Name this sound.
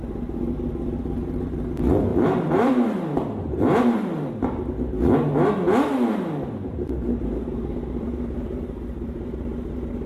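motorcycle engine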